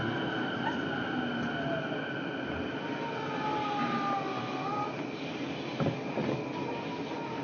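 JR East E233-series electric train running, heard from inside motor car MoHa E233-1268: a steady rumble of wheels on rail with high steady whines, and a fainter tone that slides down and back up about halfway through.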